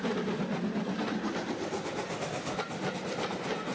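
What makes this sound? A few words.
steam train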